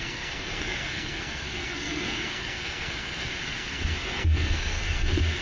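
Steady background din of an indoor go-kart hall, a hiss-like noise with no clear engine note. A few dull low knocks come about four to five and a half seconds in and once more near the end, as the head-mounted camera is jostled.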